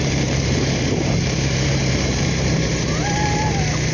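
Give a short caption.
ATV engine running at a steady pace while being ridden, a constant low drone.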